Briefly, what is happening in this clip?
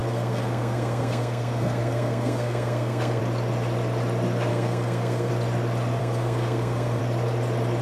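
Reef aquarium's pump humming with water pouring and trickling through the tank and sump plumbing.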